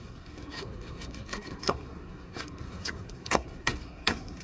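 Wood being cut on a flat wooden chopping board: a series of sharp, irregular knocks, louder and closer together in the second half.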